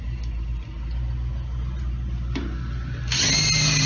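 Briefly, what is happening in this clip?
Cordless drill driving a self-tapping screw into a van's rear door frame to fix a window safety screen.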